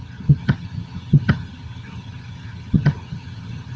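Computer mouse button clicked three times, each a quick press-and-release pair, over a low steady hum; the clicks place the points of a lasso selection in Photoshop.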